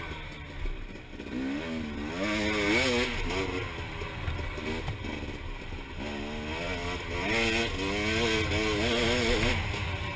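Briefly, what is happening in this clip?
Off-road motorcycle engine revving up and down as the bike is ridden hard along a dirt trail.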